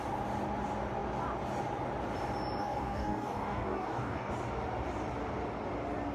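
Subway train running, heard from inside the passenger carriage: a steady rumble with a constant tone above it.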